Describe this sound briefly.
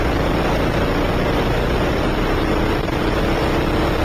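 9 hp go-kart engine running hard close to the microphone, its pitch rising and falling a little through the corners, under a dense rushing noise.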